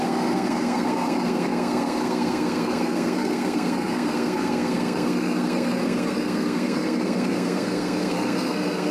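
A steady mechanical hum with hiss, like a fan or air conditioner running, unchanging throughout.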